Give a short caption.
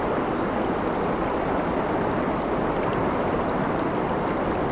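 Shallow river water running over and between rocks in a riffle: a steady, unbroken rush of flowing water.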